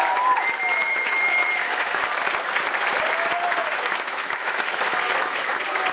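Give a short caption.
Crowd applauding, breaking out suddenly and holding steady, with a few voices cheering and calling out over the clapping.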